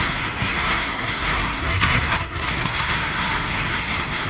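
Strong force 7 wind buffeting the microphone and water rushing and splashing past the hull of a Swan 48 sailing yacht heeled over under sail: a steady roar of wind and sea.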